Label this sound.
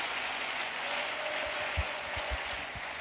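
applause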